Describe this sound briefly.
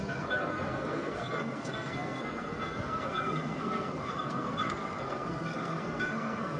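Large-scale model Shay geared steam locomotive running slowly along the track, a steady train-like running sound over the constant noise of a busy exhibition hall.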